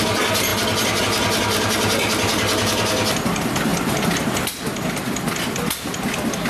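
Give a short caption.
Vintage two-cylinder stationary engine running steadily at an even beat.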